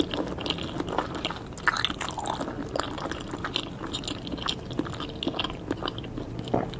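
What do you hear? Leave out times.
Close-miked eating: bites taken from a soft white dessert held in its cup, with wet chewing and many sharp mouth clicks and smacks.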